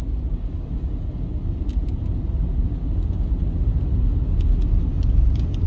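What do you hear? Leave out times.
Steady low rumble of a car's tyres and engine heard inside the cabin while driving on a wet, rough country road.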